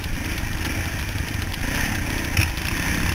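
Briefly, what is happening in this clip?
Dirt bike engine running at low, varying throttle, its note rising and falling, with occasional knocks and rattles from the bike jolting over rocks and roots.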